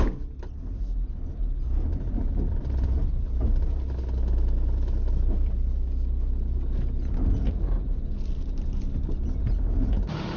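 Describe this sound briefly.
Vehicle engines.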